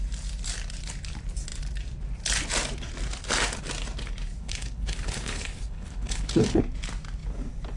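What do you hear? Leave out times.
Plastic crinkling and rustling as trading cards in wrappers and sleeves are handled.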